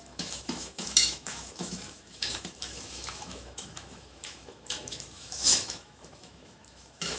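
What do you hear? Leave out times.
Hands mixing and scooping rice and egg curry on stainless steel plates: irregular scrapes and clinks of fingers against the steel, with chewing in between.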